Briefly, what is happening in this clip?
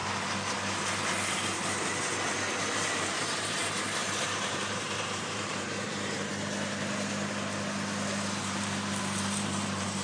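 Engine noise of airport traffic, a baggage tractor and jet aircraft.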